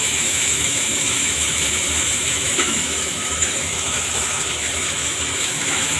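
Sliced onions sizzling steadily as they fry in oil in a pan, with a couple of faint clicks from the spatula about halfway through.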